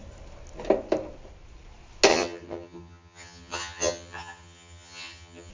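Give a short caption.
Seafood scallion pancake batter frying in oil in a nonstick pan.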